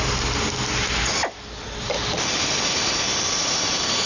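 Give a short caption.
Pneumatic ratchet running with a loud hissing whir as it loosens fasteners on the engine's air intake assembly.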